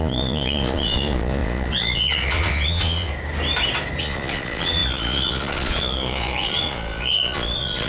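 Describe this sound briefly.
Waterslager canaries in wire breeding cages fluttering their wings and giving many short repeated chirps, with a few sharp clicks of the cage wire being handled.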